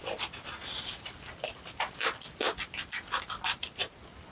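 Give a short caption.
Close-miked eating sounds of spicy kimchi bibimbap: many short wet chewing clicks and lip smacks.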